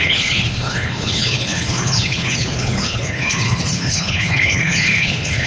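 Many aviary birds chirping and calling at once, a dense run of short, overlapping high calls with no break.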